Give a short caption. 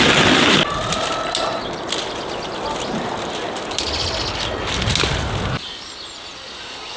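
Onions rubbed on a metal box grater.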